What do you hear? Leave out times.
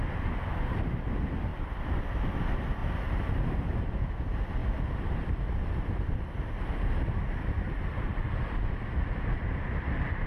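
Loud wind noise buffeting a chest-mounted camera's microphone as a mountain bike runs fast down a paved road, mixed with tyre rumble.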